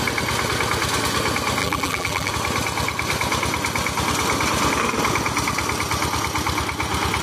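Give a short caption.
Small engine of a homemade jerico-style mini tractor running steadily at idle with a fast, even firing beat.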